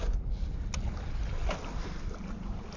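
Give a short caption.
Wind buffeting the microphone in a steady low rumble, over the wash of waves against a boat's hull.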